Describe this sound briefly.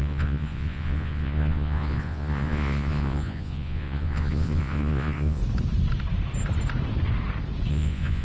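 Wind rushing over the microphone of a camera held out in flight under a tandem paraglider: a steady, loud, low buffeting rumble that rises and falls a little.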